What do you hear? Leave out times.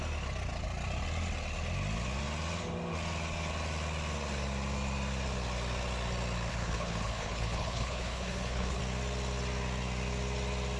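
HMT 6522 tractor's diesel engine running hard under heavy load, pulling a loaded trolley.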